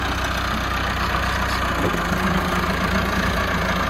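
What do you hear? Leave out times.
Massey Ferguson 385 tractor's four-cylinder diesel engine running steadily while it pulls a garlic digger through the field.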